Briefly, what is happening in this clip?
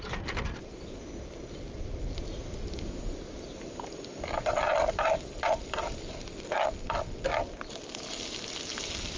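Chopped garlic, ginger and green onions sizzling as they sauté in a frying pan over a camp stove.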